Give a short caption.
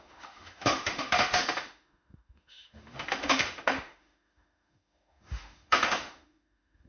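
Pans, plates and a plastic tray being handled in a dishwasher's racks: a run of clattering and scraping bursts with sharp knocks.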